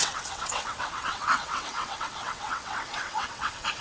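A dog panting faintly and steadily, about three to four quick breaths a second.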